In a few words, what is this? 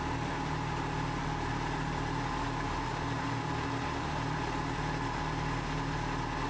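motorcycle engine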